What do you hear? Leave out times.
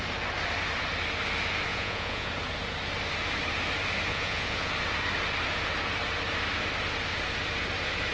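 Steady, loud hiss of a high-pressure blast-cleaning jet working on the viaduct's steel lattice girders, with a faint low hum beneath.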